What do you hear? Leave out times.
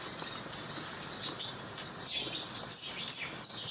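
High-pitched animal calls.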